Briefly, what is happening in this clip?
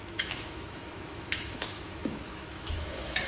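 Fingers tearing fresh greens and mixing rice on a plate.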